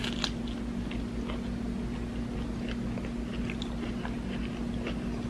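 A bite into a flaky homemade cream cheese danish, a short burst of crisp crackling in the first half-second, followed by soft chewing with scattered small mouth clicks. A steady low hum runs underneath.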